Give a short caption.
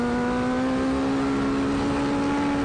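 Sport bike engine heard onboard while riding, its note rising and falling with the throttle and stepping in pitch at gear changes, over a steady rush of wind noise.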